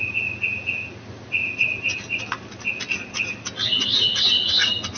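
High chirping at one pitch, repeated in short trains about a second long, building to a busier burst of chirps near the end. Faint scratchy clicks run under the middle of it, as of claws scraping dirt and dry leaves.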